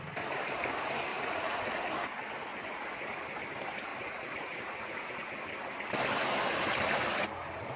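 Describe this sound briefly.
Shallow water sloshing and splashing around a person wading.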